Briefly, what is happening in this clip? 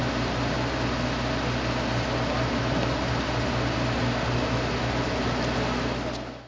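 A steady low mechanical hum with indistinct voices in the background.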